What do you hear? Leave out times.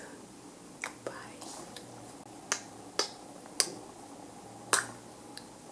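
Close-miked kissing sounds.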